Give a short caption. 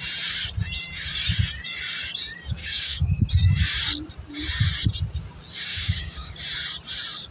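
Yellow-bellied prinia and its nestlings giving many short, high calls while the adult is at the nest, over a steady high-pitched insect drone.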